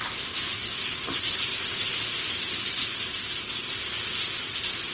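Steady rain coming down: an even hiss of falling rain, with a couple of faint taps in the first second or so.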